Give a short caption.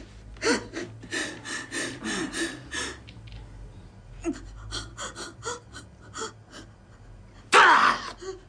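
A woman panting and gasping in pain.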